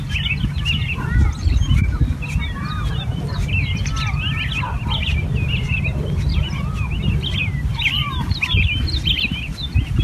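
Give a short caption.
A chorus of many birds chirping and calling at once, short quick notes overlapping throughout, over a low rumble with a few dull thumps.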